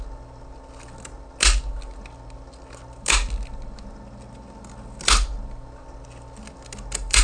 Sound effects > Objects / House appliances
RUBRImpt-Blue Snowball Microphone, CU Balloon Snap Nicholas Judy TDC
A rubber balloon snap.